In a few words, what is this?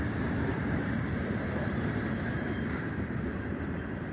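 freight train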